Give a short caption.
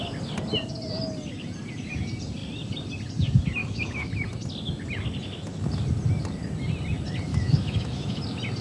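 Small birds chirping and twittering over a steady outdoor noise.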